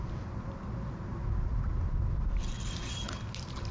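A small hooked panfish splashing at the surface and water dripping as it is lifted out, from about two and a half seconds in, with a few sharp clicks. Before that, a low rumble of handling.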